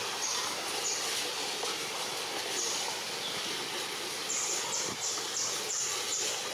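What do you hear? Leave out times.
Outdoor natural ambience.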